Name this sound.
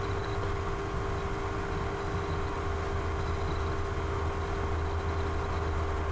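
hum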